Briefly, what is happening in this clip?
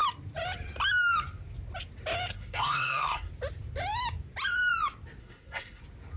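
Newborn kitten mewing repeatedly.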